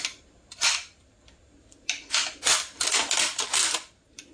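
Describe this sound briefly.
Sharp metal clicks and clacks from handling the freshly reassembled Rossi 92 lever-action rifle: a few spaced clicks.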